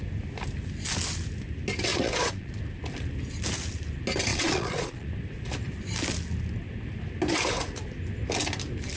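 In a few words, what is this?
garden tool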